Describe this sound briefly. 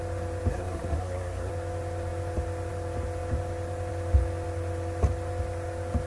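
Steady low electrical hum with a few faint steady tones above it, and scattered faint clicks through it.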